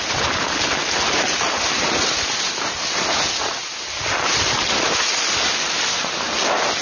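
Branches and leaves of dense scrub brushing and rustling against a hiker pushing through it, with irregular footsteps, over a continuous rush of wind on the microphone.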